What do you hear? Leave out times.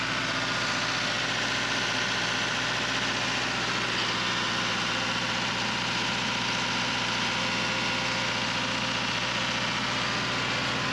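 Caterpillar 3054 (Perkins) four-cylinder diesel engine of a generator set running steadily on its newly replaced fuel injection pump and governor.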